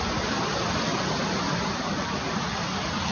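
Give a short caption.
Fast current of the Latorytsia river rushing in choppy standing waves: a steady, even rushing noise.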